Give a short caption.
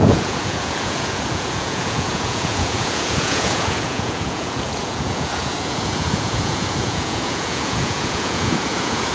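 Surf washing in over a sandy beach: a steady rush of breaking waves and foam.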